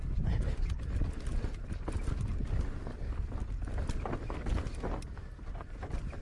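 Mountain bike descending a rough, rocky trail at speed: irregular clicks and knocks from the tyres hitting rock and the bike rattling, over a steady low wind rumble on the camera's microphone.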